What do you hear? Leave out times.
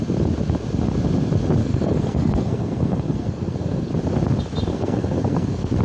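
Wind buffeting a phone microphone held out of a moving car's window, with tyre and road noise underneath: a loud, gusty rumble that comes and goes.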